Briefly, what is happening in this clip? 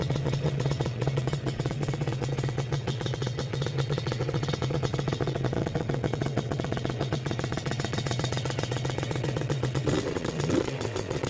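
Yamaha RD350's two-stroke parallel-twin engine idling as it warms up on its first run with freshly fitted CNC-machined cylinder heads, with a crisp note off the exhaust.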